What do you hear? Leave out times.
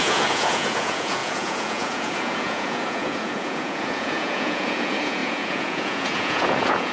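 Steam locomotive approaching and passing close by, hauling a train of coaches.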